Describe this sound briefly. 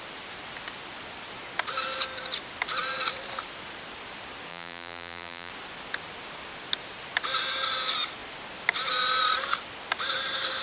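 Retractable landing gear servos on a small electric RC warbird whining as the gear is cycled up and down. There are six short whirs in three pairs, with a few light clicks between them, as the retracts are tested after a rough landing.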